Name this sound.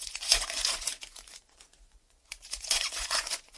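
card pack wrapper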